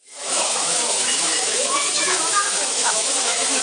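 Strips of meat sizzling on a hot griddle plate, a steady spitting hiss of frying fat that fades in over the first half second, with people talking in the background.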